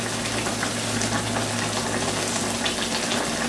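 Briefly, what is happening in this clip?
Tomato-and-egg sarciado sauce simmering in a nonstick wok: a steady bubbling hiss with faint scattered pops as the freshly added eggs set in it.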